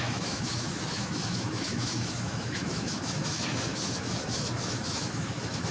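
Palms rolling a log of white bread dough back and forth on a granite countertop while shaping a loaf: a soft, repeated rubbing swish, a few strokes each second.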